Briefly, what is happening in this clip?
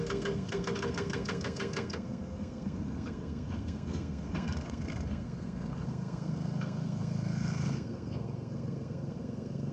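Komatsu PC200 excavator's diesel engine running.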